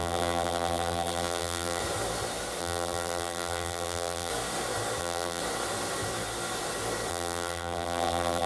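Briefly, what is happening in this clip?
Bench grinder motor switching on and running, with a rusty steel part from an antique Millers Falls breast drill held against its wire wheel, a steady scratchy brushing that strips off corrosion. The brushing eases briefly a few times as the part is moved.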